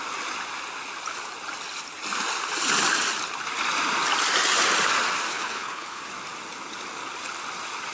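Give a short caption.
Ocean surf on a beach.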